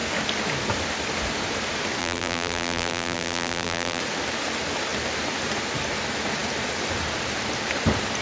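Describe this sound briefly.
Steady rain falling, an even hiss that holds throughout.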